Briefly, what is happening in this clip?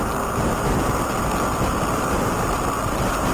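Motorbike engine running at road speed, its pitch rising and falling with the throttle, under heavy wind rush on the microphone.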